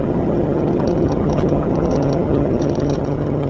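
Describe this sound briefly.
Jeep Wrangler Rubicon driving slowly over a snow-covered dirt track, heard from inside the cab: a steady low engine hum with tyre and road noise and a few faint ticks and rattles.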